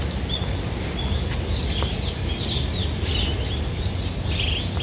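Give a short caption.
Outdoor ambience of a steady low rumble and hiss, with small birds giving short high chirps now and then.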